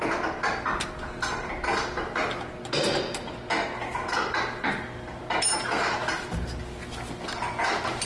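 Irregular clicks, taps and light metallic clatter of hands handling the pump parts, fittings and wiring inside a paint tinting dispenser.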